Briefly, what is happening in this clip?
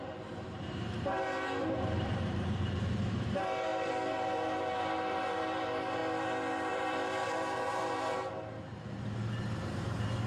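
Diesel freight locomotive horn sounding the grade-crossing signal.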